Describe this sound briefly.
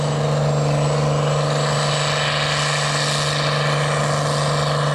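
Competition pulling tractor's engine under heavy load during a pull.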